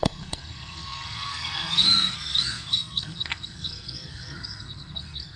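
High-pitched whine of an electric RC trainer plane's 2830 1000KV brushless motor and propeller in flight. The pitch wavers up and down as the plane passes, loudest about two seconds in and then fading. Two faint clicks come near the start.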